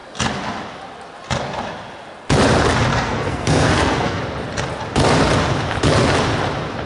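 Aerial fireworks shells being fired in quick succession: about seven loud bangs over some seven seconds, each trailing off in a long rumbling echo.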